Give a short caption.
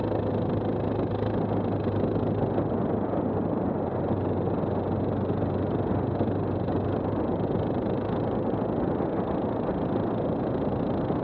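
Stels 800D ATV's engine running at a steady pitch, with an even noise over it and no marked revving.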